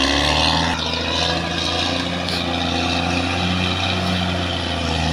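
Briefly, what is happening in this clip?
CAT D6R XL bulldozer's diesel engine working under load as the dozer pushes earth.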